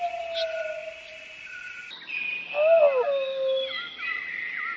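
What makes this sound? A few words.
bird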